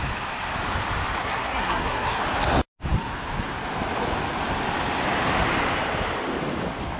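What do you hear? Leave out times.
Small ocean waves breaking and washing up the sand at the shoreline, the surf swelling louder and easing off a few times, with wind buffeting the microphone.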